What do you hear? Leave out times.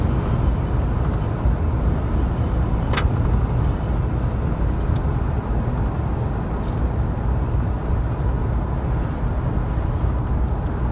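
Steady low rumble of a car driving at highway speed, heard inside the cabin: tyre and engine noise with a few faint clicks.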